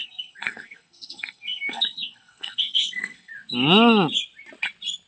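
Small birds chirping in quick, short notes. About three and a half seconds in comes one loud drawn-out call that rises and then falls in pitch.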